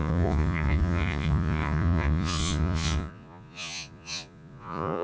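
Fishing reel being cranked while fighting a fish on a bent rod, its gears and handle rattling and clicking, stopping suddenly about three seconds in.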